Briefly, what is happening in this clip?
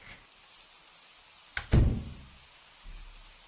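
Steady rain hiss.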